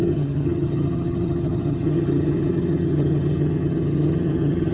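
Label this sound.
motorcycle engine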